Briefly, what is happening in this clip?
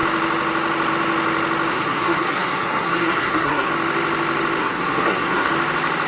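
Backhoe loader engine running steadily while the backhoe digs.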